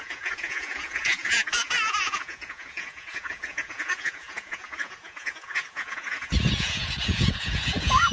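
Mallard ducks quacking and calling close by. About six and a half seconds in it changes to Canada geese honking on a lake, over a low rumble.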